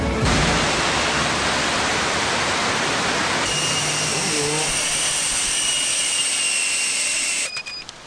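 Loud rushing noise, joined about halfway through by the high, steady whine of a small FPV drone's electric motors and propellers, which cuts off abruptly near the end.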